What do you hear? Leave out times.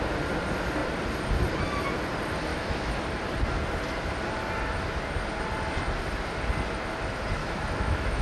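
Boeing 747-400's four turbofan engines running at taxi power: a steady rumble with high whining tones, slowly fading as the jet moves away.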